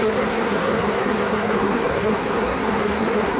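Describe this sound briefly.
Honeybees buzzing in a steady hum at a hive entrance crowded with bees, the sound of a busy, strong colony.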